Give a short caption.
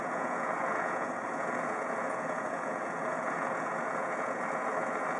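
Handheld gas torch flame hissing steadily, with slight swells in level.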